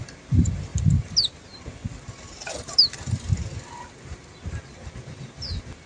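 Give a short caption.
House sparrows chirping.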